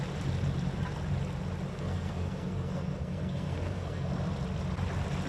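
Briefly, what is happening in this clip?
Suzuki 300 outboard motor running steadily at trolling speed, with wind on the microphone and water rushing past the hull.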